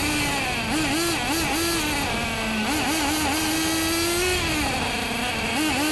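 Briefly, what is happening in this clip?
Two-stroke nitro engine of a Bycmo RC car heard from on board, revving up and down as it accelerates and lifts around the circuit. The pitch climbs and drops over and over.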